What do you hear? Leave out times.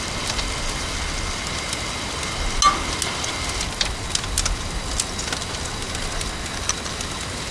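Curry simmering in a saucepan on a portable gas stove: a low steady sizzle, with scattered clicks and knocks of utensils and containers.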